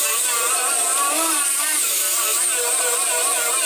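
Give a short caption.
Handheld angle grinder running continuously as it strips rust from a steel bus floor, its motor pitch wavering up and down as it is worked over the metal.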